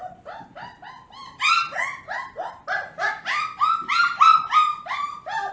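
A four-to-five-week-old puppy yipping over and over, a fast string of short, high-pitched yips at about four a second, which grow louder about one and a half seconds in.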